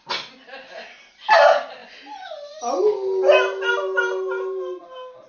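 Beagle barking once, loud and short, then howling: a long, steady howl held for about two seconds that slides up in pitch at its start.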